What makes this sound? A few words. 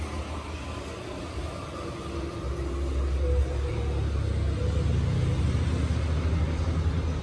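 traffic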